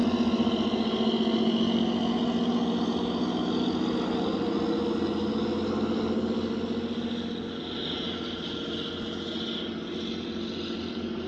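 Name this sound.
ship engine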